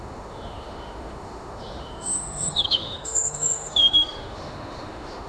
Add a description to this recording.
Birds near Grande Halle, Colombelles, France, Zoom H6